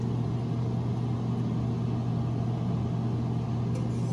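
Steady low mechanical hum, like a fan motor running. A short clink about four seconds in as a wire whisk touches the pan.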